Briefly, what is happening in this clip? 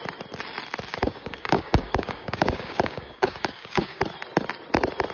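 Consumer aerial fireworks in a finale barrage.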